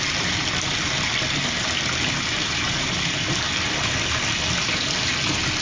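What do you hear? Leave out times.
Bathtub faucet running, a steady stream of water pouring into a foamy bath.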